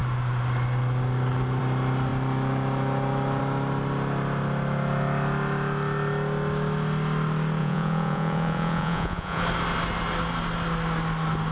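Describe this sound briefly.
Race car engine heard from inside the cockpit under way on track, running at a high, nearly steady pitch that climbs slowly.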